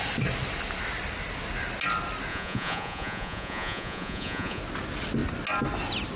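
A whole roast goat sizzling in a large aluminium idli steamer pot as it is turned and handled, with a high hiss strongest at the start. Two sharp metallic clinks on the pot come a few seconds apart.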